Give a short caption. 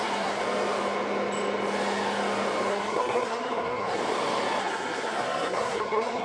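Cincinnati Gilbert Model J CNC horizontal boring mill running, with a steady machine whine. Drive whines slide down in pitch again and again as the spindle head traverses down the column.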